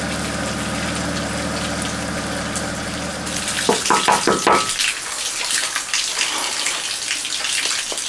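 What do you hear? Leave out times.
Car engine idling steadily.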